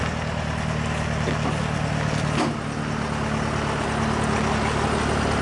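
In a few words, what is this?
truck engine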